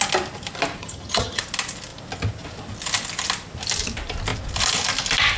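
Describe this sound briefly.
Pressed-wood drawer being pulled apart by hand: irregular small clicks, creaks and snaps as its joints give way.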